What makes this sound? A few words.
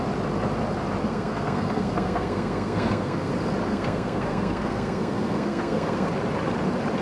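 backhoe loader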